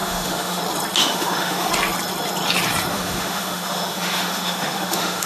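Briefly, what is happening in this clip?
Paella broth simmering and bubbling in a wide paella pan while a wooden spoon stirs through it, scraping and tapping the pan now and then. A steady low hum runs underneath.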